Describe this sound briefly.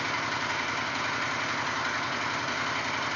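2004 Honda VTX 1300C's V-twin engine idling steadily.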